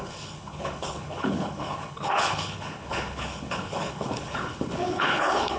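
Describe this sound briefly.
A Doberman puppy play-fighting with an adult Doberman: bursts of high, wavering growls and yelps, with sharp knocks and scuffles of the dogs on the tile floor.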